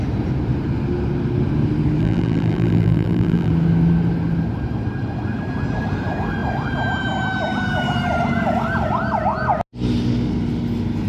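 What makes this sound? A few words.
road traffic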